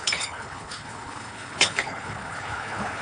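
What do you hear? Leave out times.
Scattered clinks of a wrench and socket against metal as the bottom pivot bolt of the alternator bracket is worked loose, engine off.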